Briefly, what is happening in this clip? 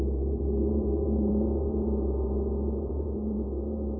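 Large symphonic and Chau gongs played with soft felt mallets, ringing in one continuous deep wash of many overlapping tones that the steady strokes keep going.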